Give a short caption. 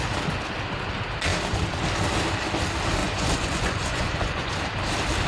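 Clear plastic bag crinkling and rustling in irregular crackles as hands pull it open around a jersey.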